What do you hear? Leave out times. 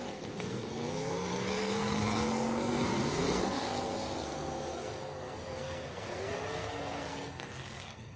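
Several demolition derby cars' engines revving up and down at once, their pitches rising and falling over one another.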